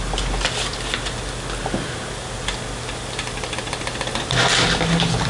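Takeaway food containers and lids being handled: scattered light clicks and ticks, with a louder rustle about four and a half seconds in.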